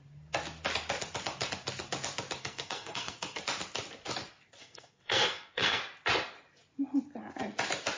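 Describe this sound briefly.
A deck of reading cards shuffled by hand: long runs of rapid light card clicks.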